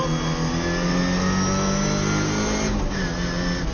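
Lada 2107 Group A rally car's engine heard from inside the cabin, accelerating with its pitch slowly rising, then dropping about three seconds in.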